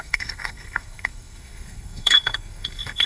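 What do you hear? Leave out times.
Footsteps crunching and scraping on loose rock rubble, with stones clicking and clattering underfoot.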